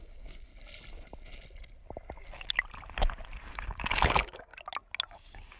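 Sea water sloshing and gurgling around an action camera as it dips under the surface and comes back up, with muffled underwater bubbling and irregular splashes. A louder burst of splashing comes between about three and four and a half seconds in.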